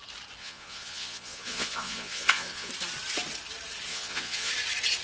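Wet, crackling squelch of gloved hands rubbing sauce marinade over a whole crocodile's scaly hide in a metal basin, with one sharp click about halfway through.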